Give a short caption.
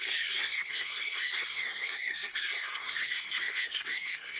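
A flock of gulls calling, with many cries overlapping at once and no break.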